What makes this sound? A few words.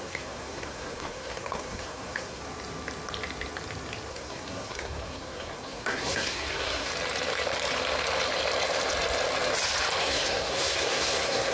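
frying food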